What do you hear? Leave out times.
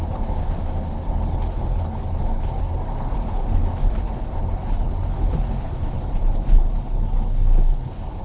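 Cabin noise of a 2015 Mercedes-Benz C300 BlueTEC Hybrid on the move: a steady low rumble of tyres and drivetrain.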